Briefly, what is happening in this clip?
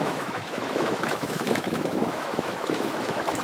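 Wind buffeting the microphone over water lapping and slapping against a boat's hull.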